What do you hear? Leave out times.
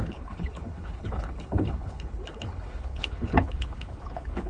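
Small waves slapping and lapping against a wooden boat's hull, with irregular knocks and splashes. A steady low wind rumble sits underneath.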